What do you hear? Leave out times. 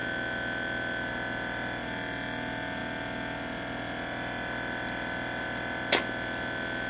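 Steady hum of running aquarium equipment, made of several constant tones.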